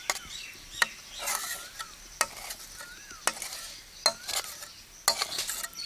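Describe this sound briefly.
A metal spoon knocking and scraping against a metal cooking pan while paneer curry is scraped out into a steel bowl.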